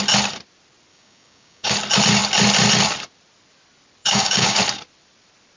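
Black sewing machine stitching an elastic waistband in three short runs, the longest about a second and a half, each a fast rattle of the needle mechanism that stops abruptly.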